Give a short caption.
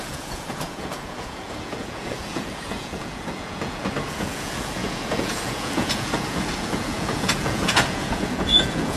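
Steam whistle of the replica 4-4-0 steam locomotive No. 17 "York", sounded in three long blasts.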